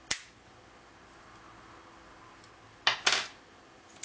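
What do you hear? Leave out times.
Sharp metallic clicks and clatter from handling a brass Abus 65/40 padlock and its lock-picking tools.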